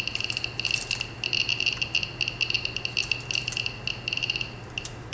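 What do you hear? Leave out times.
Irregular clicking beeps from a CAJOE DIY Geiger counter kit's buzzer, one beep for each detected count.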